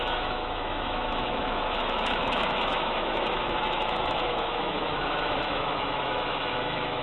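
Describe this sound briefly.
Eurocopter EC135 air ambulance helicopter's turbines and rotor running as it lifts off and climbs away.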